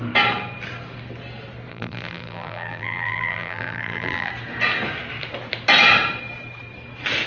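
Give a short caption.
Roosters crowing and chickens clucking, in several loud calls with quieter stretches between, over a steady low hum.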